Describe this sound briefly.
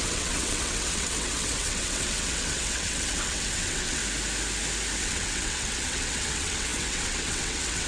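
Steady rushing of water from a dewatering pump's discharge pipe gushing into a fast-flowing river, with a constant low rumble underneath.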